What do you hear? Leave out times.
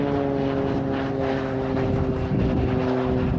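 Pilatus PC-9's Pratt & Whitney PT6A turboprop and propeller droning overhead during a climbing aerobatic pass: a steady buzzing tone that slowly falls in pitch.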